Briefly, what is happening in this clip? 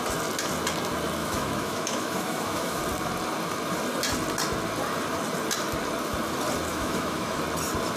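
Sliced onions and green chillies sizzling in hot oil in a pan, stirred with a steel ladle that clicks and scrapes against the pan now and then.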